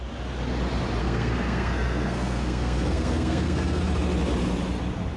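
A motor vehicle passing close by on a city street. Its engine hum and tyre noise swell to a peak about three to four seconds in, then fade.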